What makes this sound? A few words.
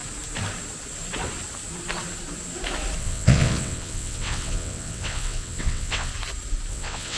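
footsteps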